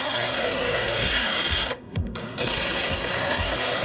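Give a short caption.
RBG 712 bench blade grinder's wheel grinding the edge of a steel lawn mower blade: a harsh grinding over the motor's steady hum.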